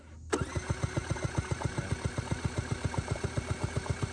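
Honda Spree two-stroke scooter engine being spun by its electric starter with the spark plug out, a short burst and then steady cranking in rapid, even pulses, clearing two-stroke oil that had flooded the cylinder out through the plug hole.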